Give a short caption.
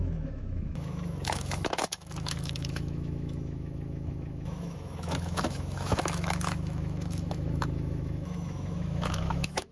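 A car tyre slowly rolls over and crushes a series of objects, including cupcakes in paper cups and a carton of tomato passata that bursts, over the low steady sound of the car's engine.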